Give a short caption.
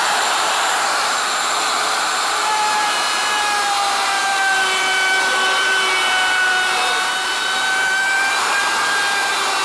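Electric router with a round-over bit cutting the edges of wooden chair slats.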